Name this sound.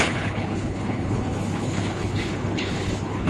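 ladle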